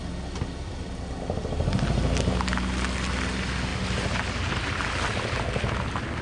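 A vehicle driving over a rough road: a steady low engine hum with road noise and frequent small rattles and knocks.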